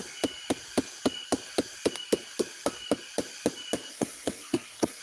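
Wooden beater knocking steadily on a sugar palm (aren) flower stalk, about four blows a second, pounding it to soften the stalk before it is tapped for sap.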